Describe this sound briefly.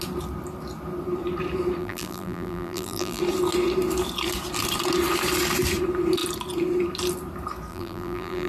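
Someone eating up close, chewing.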